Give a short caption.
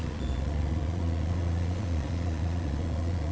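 Peugeot 206 petrol engine started with the key.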